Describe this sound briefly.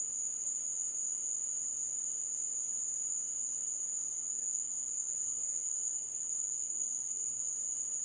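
Night insect chorus of crickets trilling in one steady, unbroken high-pitched drone.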